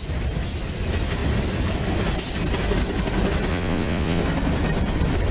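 Freight cars of a mixed freight train rolling past close by: a steady rumble of steel wheels on rail with a high-pitched wheel squeal. About five seconds in it changes abruptly to the steadier sound of a diesel locomotive approaching.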